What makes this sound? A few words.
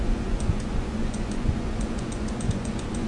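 computer mouse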